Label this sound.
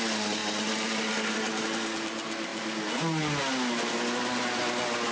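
kart engine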